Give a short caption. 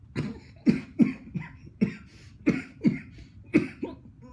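A man coughing after choking on watermelon.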